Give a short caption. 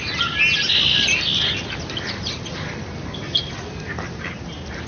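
Small songbirds calling around a feeder.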